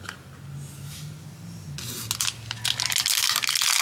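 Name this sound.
plastic bag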